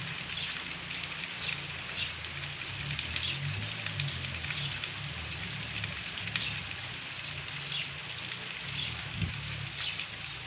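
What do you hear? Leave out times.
Steady rain falling, with frequent short ticks of single drops landing.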